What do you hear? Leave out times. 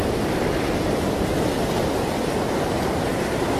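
Ocean surf washing onto a beach.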